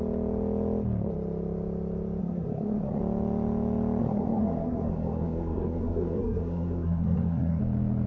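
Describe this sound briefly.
Yamaha MT-07's parallel-twin engine through an Akrapovic full exhaust, under way and shifting through the gears, with several short breaks in the engine note at the changes.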